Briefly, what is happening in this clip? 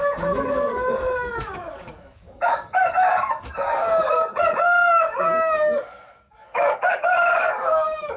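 Aseel roosters crowing.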